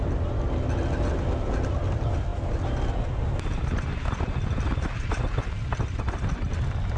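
Outboard-powered skiff running at speed across choppy water: a steady low engine and hull rumble mixed with wind on the microphone. It grows rougher about halfway through, with irregular thumps and buffeting.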